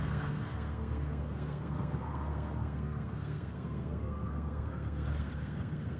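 Freefall wind rushing over a skydiver's body-worn camera microphone just after he is ejected from an aerobatic plane: a steady, loud buffeting rush.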